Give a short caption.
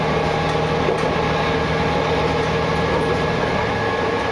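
Isumi Railway diesel railcar running steadily along the track, heard from inside the front of the car: an even engine drone with wheel and rail noise.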